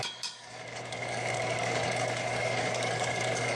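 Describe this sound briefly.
Benchtop drill press running and drilling holes through a steel knife handle: a steady motor hum with cutting noise that rises and falls with the feed, stopping briefly several times.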